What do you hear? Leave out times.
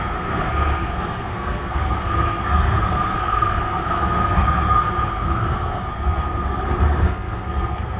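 Road traffic on a city street, heard while riding past queued cars and a bus: engines running.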